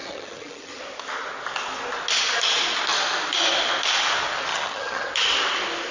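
Table tennis rally: the ball clicking sharply off the rackets and the table in quick alternation, about two to three hits a second, for around four seconds before the point ends.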